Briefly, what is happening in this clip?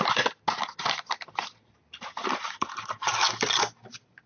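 Plastic shrink wrap being torn off a sealed box of trading cards and crumpled by hand, in irregular crinkling and tearing bursts with short pauses between them.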